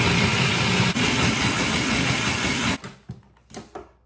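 Food processor motor running at a steady pitch as its blade chops cooked cauliflower into cauliflower rice, cutting off about three seconds in. A few light plastic clicks follow as the lid is taken off the bowl.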